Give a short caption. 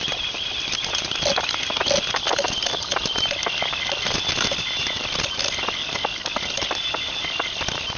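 Scattered light clicks, taps and rustles of hand tools and parts being handled.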